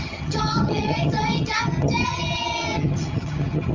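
A girl singing a short phrase, ending on one long held note about two seconds in.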